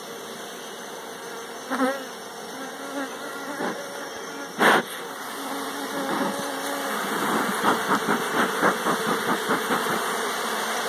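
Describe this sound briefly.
Honeybee colony buzzing in an open wooden hive box, a steady hum throughout.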